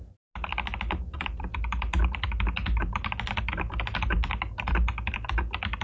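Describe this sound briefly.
Typing on a custom 60% mechanical keyboard with Zealios v2 tactile switches (lubed and filmed), PBT keycaps, a polycarbonate plate and an ABS plastic case.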